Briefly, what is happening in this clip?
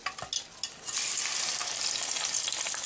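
A few light clicks.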